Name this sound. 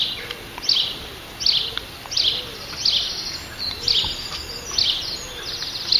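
bird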